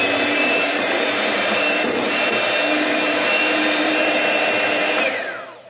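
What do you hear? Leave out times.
Electric hand mixer with twin wire beaters running steadily in a glass bowl of egg and sugar cake batter.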